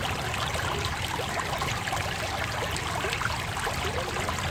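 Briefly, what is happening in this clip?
Shallow stream running over rocks and stones: a steady rush of flowing water with small splashes and trickles.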